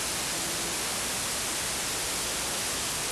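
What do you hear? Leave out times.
Loud, steady static hiss, like white noise, covering everything else. No sneaker squeaks, ball bounces or whistles can be picked out.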